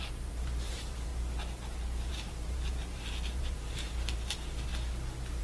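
A marker tip scratching in short, irregular strokes on a paint-covered paper page as letters are outlined, over a steady low hum.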